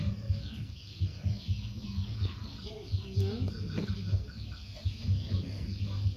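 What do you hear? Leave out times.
Background bird calls.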